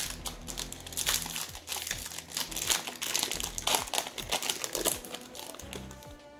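Foil wrapper of a Yu-Gi-Oh! booster pack crinkling and crackling in irregular bursts as it is handled and opened, easing off near the end.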